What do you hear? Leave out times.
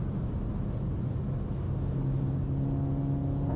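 F56 Mini Cooper S's turbocharged four-cylinder engine heard from inside the cabin at highway speed, over steady road and tyre rumble.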